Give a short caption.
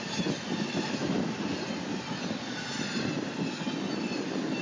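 Freight train's intermodal cars passing at speed: a steady, loud rolling noise of steel wheels on the rails, with faint high squeals from the wheels drifting in and out.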